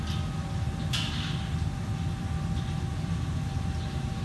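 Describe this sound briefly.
Steady low hum of kitchen fans running, with a faint steady whine on top.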